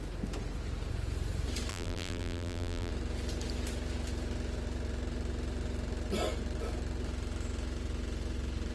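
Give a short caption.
Wright StreetDeck double-decker bus's diesel engine running steadily, heard from inside on the upper deck.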